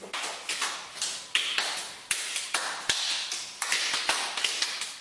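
A group of people clapping out a rhythm: sharp, slightly ragged claps about three or four a second, starting about a third of a second in.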